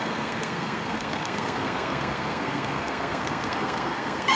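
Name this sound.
bird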